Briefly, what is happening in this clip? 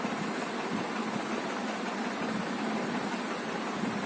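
A steady mechanical whirring drone, like a small motor running, holding even throughout with no strong single events.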